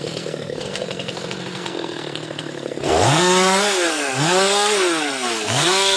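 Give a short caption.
Husqvarna two-stroke chainsaw idling.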